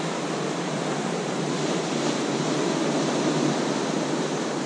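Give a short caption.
Ocean surf breaking and washing over a rocky shore.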